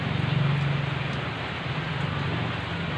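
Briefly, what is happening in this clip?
Steady rain falling on a wet road and surrounding foliage, an even hiss throughout.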